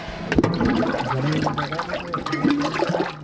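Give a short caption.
Wooden planks knocking together as they are laid in a large metal pot.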